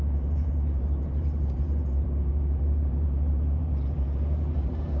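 Steady low drone of a Volvo semi-truck at highway speed, heard inside the cab: engine and road noise.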